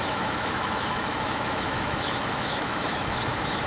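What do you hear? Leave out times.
Mobile crane's diesel engine running steadily while it hoists a section of a telecom lattice mast.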